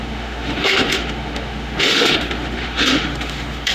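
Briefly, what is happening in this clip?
Small die-cast metal toy cars pushed and rolled about on a tabletop.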